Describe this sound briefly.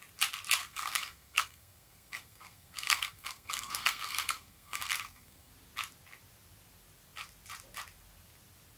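A 4x4 puzzle cube being turned quickly by hand: bursts of rapid plastic clicks and clacks from the layer turns, broken by short pauses.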